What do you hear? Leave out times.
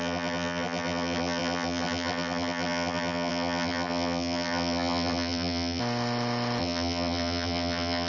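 High-voltage 15,000-volt AC arc from two parallel neon sign transformers, buzzing steadily across an adjustable rod spark gap as it is drawn out.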